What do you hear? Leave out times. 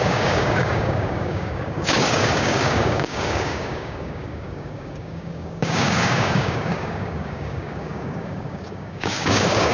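Display fireworks going off.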